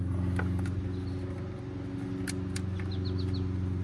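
A few sharp plastic clicks as the wiring connector on a sterndrive's power trim pump is handled and pushed together, over a steady low hum. A quick run of small bird chirps comes about three seconds in.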